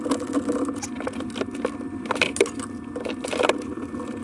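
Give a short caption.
Hands and a screwdriver fitting a metal-cased computer unit into its mounting: scratchy scraping and rustling with several sharp clicks of metal on metal, over a steady hum.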